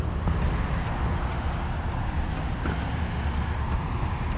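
Steady low rumble of road traffic from a busy highway.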